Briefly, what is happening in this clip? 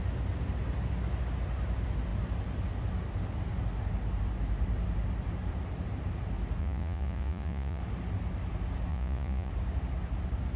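Steady low drone of the SEA PACEO ferry's engines as it sails close past, with a faint high-pitched tone over it.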